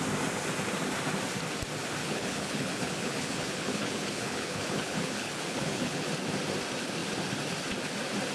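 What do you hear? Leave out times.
Waterfall: falling water making a steady, even rush that does not change.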